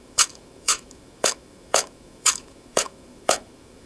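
Pocket cajon, a small hand-held wooden box drum, tapped with the fingers in a samba rhythm: seven sharp wooden strokes at an even pulse of about two a second.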